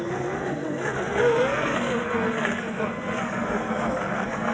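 Electric drivetrain of an MST CFX RC crawler, its RC4WD 20T brushed motor and gears whining, the pitch rising and falling as the throttle is worked while the truck crawls over rock.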